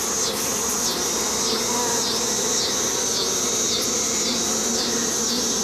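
Honeybees buzzing as a crowd on a hive frame held close to the microphone, a steady hum. Above it a high hiss swells and dips about every two-thirds of a second.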